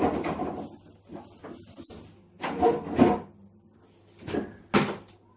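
Kitchen clatter from breakfast being made: scattered knocks and rubbing of wooden and household items, ending in two sharp clicks.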